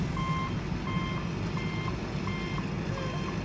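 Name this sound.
reversing alarm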